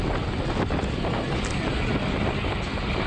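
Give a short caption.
Wind buffeting the microphone of a bike-mounted camera on a road bike moving at race speed, a steady loud rush, with a few sharp clicks.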